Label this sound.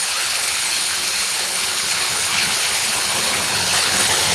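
multirotor drone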